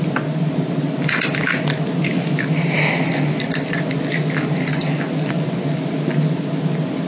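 Small dog chewing and crunching kibble, with scattered sharp clicks as it noses the pellets out of a plastic puzzle feeder; two louder clicks come about one to one and a half seconds in.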